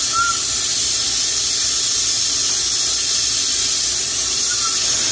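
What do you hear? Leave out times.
Lampworking bench torch flame hissing steadily, with a few faint short squeaks now and then.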